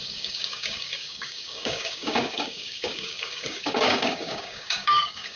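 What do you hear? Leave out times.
Steel ladle scraping and clinking against a nonstick pot as excess oil is skimmed off chicken cooking in it, with a faint sizzle of the chicken in oil underneath.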